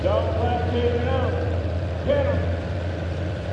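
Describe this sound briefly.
Demolition derby cars' engines idling, a steady low drone.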